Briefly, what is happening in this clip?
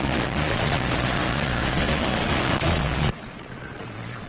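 Swollen, overflowing river rushing past, a steady wash of water noise.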